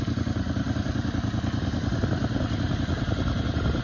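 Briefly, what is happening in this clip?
Triumph Bonneville Bobber's 1200 cc parallel-twin engine idling steadily through its twin-pipe exhaust.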